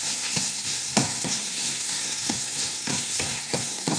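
Wooden spatula stirring and scraping diced coconut, urad dal and dried red chillies around a metal kadai, with scraping strokes about twice a second over a faint sizzle of the little oil in the pan. This is the coconut being sautéed with the roasted dal.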